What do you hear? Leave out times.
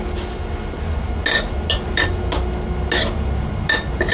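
Metal spoons clinking against a ceramic bowl and a glass bowl as pesto is spooned over gnocchi and the gnocchi are turned: about eight sharp, irregular clinks, some ringing briefly.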